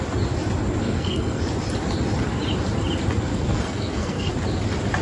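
Steady rain falling on foliage, with faint drips ticking now and then. Short high chirps from a bird or insect repeat about once a second over the rain.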